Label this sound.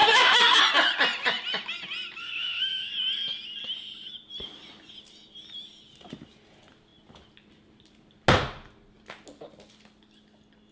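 laughter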